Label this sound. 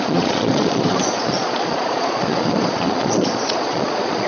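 insects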